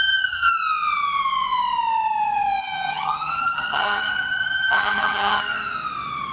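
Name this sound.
fire engine siren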